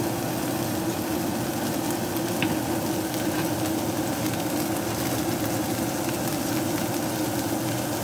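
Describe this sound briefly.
Chicken pieces sizzling steadily as they fry in oil in a stainless steel pan, with a steady low hum beneath.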